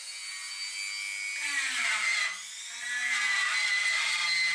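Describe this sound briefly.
Handheld rotary tool with a small bit grinding a groove along a crack in an old weathered wooden bench board. Its high whine drops in pitch as the bit bites into the wood and climbs back between passes.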